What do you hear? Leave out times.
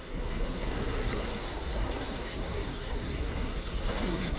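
Canyon Spectral full-suspension mountain bike descending fast on a dirt trail: a continuous low rumble of tyres and wind on the microphone, with frequent short rattles and knocks from the bike over bumps and roots.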